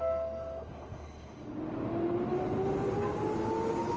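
A level-crossing warning bell ringing in a repeating two-tone pattern stops under a second in. From about a second and a half, a Seibu electric train passes close by with its traction motors whining, the whine rising steadily in pitch as the train speeds up.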